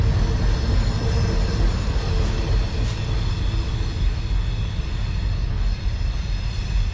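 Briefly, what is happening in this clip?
Freight train's container flatcars rolling away on the rails, a steady low rumble that slowly fades as the train pulls off into the distance.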